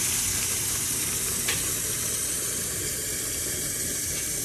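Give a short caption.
Bantam chickens clucking.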